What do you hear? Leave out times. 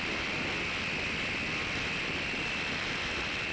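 Electric motor and propeller of a GWS Slow Stick RC airplane running steadily, heard from a camera on board.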